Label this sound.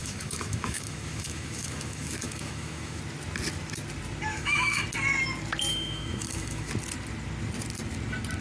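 kitchen utensils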